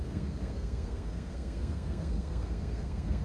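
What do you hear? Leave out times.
Paddle steamer's 1901 Sulzer 650-horsepower steam engine running, heard as a steady low rumble.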